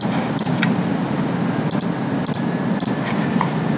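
Computer mouse clicks: about five quick double-clicks spread over a few seconds, over a faint steady background.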